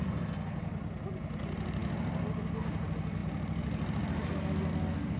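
Engine of an Ant rail car mover running steadily at low revs, a low hum, as it edges up to an electric freight car to couple with it.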